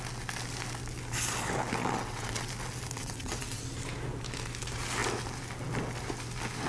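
Hands crushing and squeezing loose gym chalk powder and crumbled chalk block pieces: a continuous run of small crunches and crumbling, over a steady low hum.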